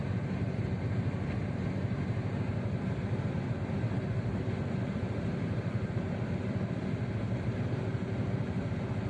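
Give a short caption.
Car cabin noise while cruising on a highway: a steady, unchanging rumble of tyres on the road and engine.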